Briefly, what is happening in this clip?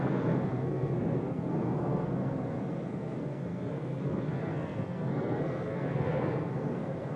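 Lava fountain erupting at Kilauea's summit: a steady, low rushing noise.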